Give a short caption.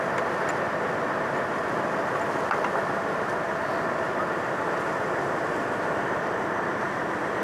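Steady drone of the lifeboat's engines heard from on deck as the boat stands by.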